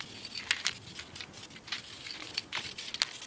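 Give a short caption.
Aerosol can of VHT flat black high-temperature exhaust paint spraying in many short hissing bursts, with a few longer passes.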